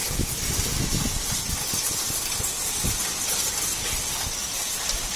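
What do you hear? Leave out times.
Heavy thunderstorm downpour.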